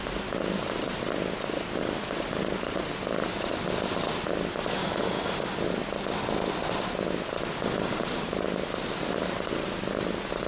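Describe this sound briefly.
Domestic cat purring steadily and quietly while its head is massaged, a sign of contentment.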